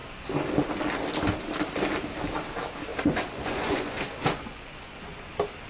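Rummaging by hand: a run of light rustles and small clicks and taps as objects are moved and searched through, dying away near the end with one last click.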